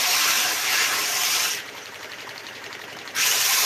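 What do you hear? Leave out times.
Stationary belt sander stripping the old finish off wooden slats.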